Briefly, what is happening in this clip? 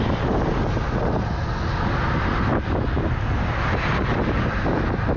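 Wind buffeting the microphone of a handlebar-mounted camera on a moving road bicycle: a steady, loud low rumble with uneven fluttering.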